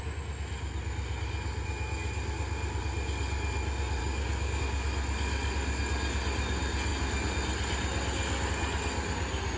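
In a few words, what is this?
locomotive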